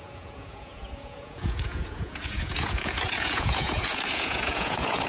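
Dry banana leaf sheaths crackling and rustling as a hand pulls them back from the trunk, starting about one and a half seconds in, with some low bumps from handling.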